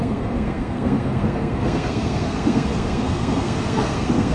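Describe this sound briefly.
Interior running noise of a Taiwan Railway E1000 push-pull Tze-Chiang express carriage at speed: a continuous rumble of wheels on rail.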